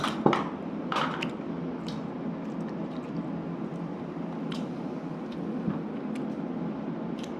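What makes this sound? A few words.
pouring liquid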